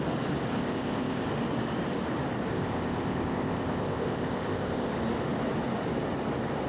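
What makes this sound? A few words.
train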